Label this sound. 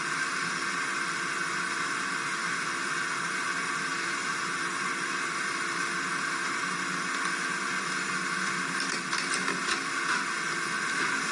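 hiss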